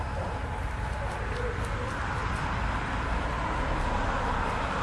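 Steady outdoor background noise with a constant low rumble and an even hiss, with no distinct event standing out.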